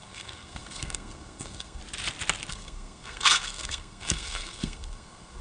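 Plastic cling wrap crinkling and crackling as it is stretched over shaped bagel dough and pressed down around it, covering the bagels for their 20-minute rise. It comes as a series of short crackles, the loudest about halfway through.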